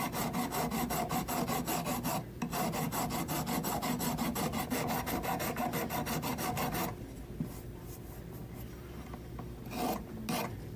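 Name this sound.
hand file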